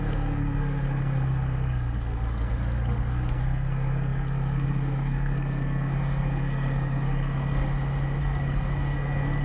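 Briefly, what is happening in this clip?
Motorcycle engine running at cruising speed on the highway, its note steady.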